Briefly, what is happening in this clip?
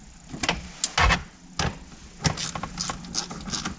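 Hand tools and small metal parts clicking and clinking while the shifter area in the center console is worked on.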